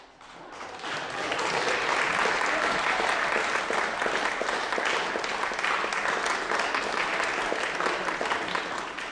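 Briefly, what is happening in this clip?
Audience applauding in a recital hall.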